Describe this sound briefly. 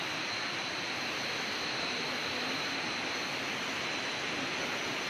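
Steady rush of river water, an even noise that does not change, with a thin steady high whine above it.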